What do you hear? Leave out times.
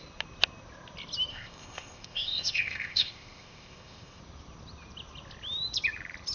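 Common nightingale singing.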